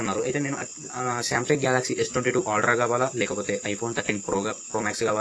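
A man talking in continuous narration, over a steady high-pitched hiss or whine in the background.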